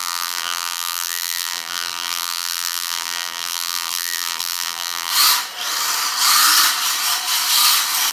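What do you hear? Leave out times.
WLtoys K969 mini RC drift car's brushed electric motor whirring in surges, its pitch rising and falling as the throttle is worked, with the small tyres scrubbing and sliding on a glazed tile floor as it drifts.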